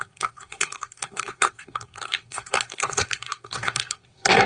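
Wet crackling and clicking as gloved fingers and a small plastic tool dig through the slimy, crunchy crystal fill of a Treasure X toy box, with one louder crunch near the end.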